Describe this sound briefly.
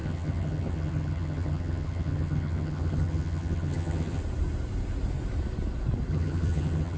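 Steady low outdoor rumble that wavers constantly.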